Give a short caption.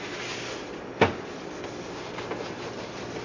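Gloved hands wiping and handling the plastic housing of a Singer Simple sewing machine with a cloth: soft rubbing with scattered knocks and taps.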